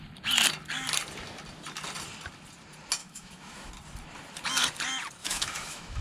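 Pruning shears cutting grapevine canes: several short mechanical snips, a few seconds apart.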